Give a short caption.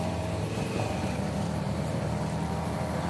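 Tuk-tuk engine running as the tuk-tuk drives along, heard from its open passenger cab.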